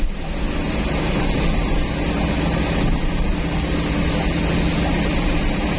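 Intercity bus engine running steadily, a low hum with a rushing noise over it.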